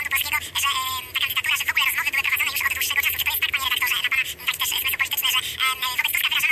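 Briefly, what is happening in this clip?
A person's voice talking continuously with a thin, tinny, telephone-like sound.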